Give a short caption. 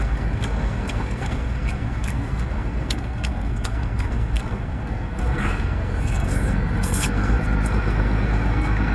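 Steady low engine rumble, like a motor idling, running through with little change, with scattered light clicks over it.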